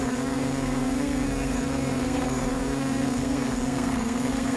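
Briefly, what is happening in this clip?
DJI Mavic drone's propellers buzzing steadily in flight.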